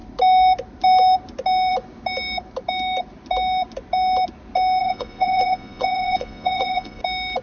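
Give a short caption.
Volkswagen in-car warning chime beeping steadily.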